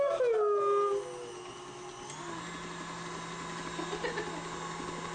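A shouted, gliding "woo" for about the first second, then a steady, even hum like a small electric motor running.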